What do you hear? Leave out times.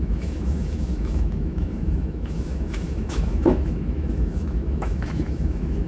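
An album photobook being handled and its pages flipped: soft paper rustles and light clicks over a low steady hum.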